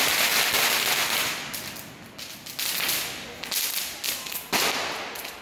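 Street firecrackers going off: a dense crackle of bangs for about two seconds, then single sharp bangs about two and a half and four and a half seconds in.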